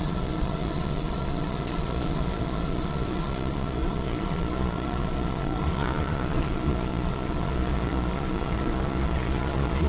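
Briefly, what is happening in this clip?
A 701-series electric train heard from inside the driver's cab as it pulls out of a station and runs along the line: a steady electrical hum over the running noise of the train.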